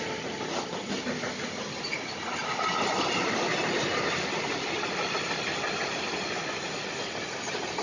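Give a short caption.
Electric freight train passing close by.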